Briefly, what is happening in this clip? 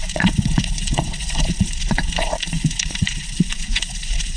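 Underwater sound through an action camera's housing: a steady crackle of scattered faint clicks.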